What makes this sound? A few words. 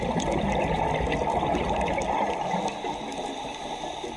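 scuba bubbles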